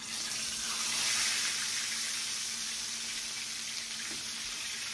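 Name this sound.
frying fish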